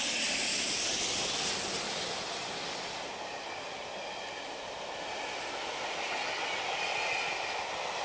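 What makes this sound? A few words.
steam train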